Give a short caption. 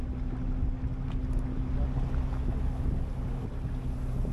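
A small sightseeing boat's engine running steadily at cruise, a continuous low drone, with wind buffeting the microphone.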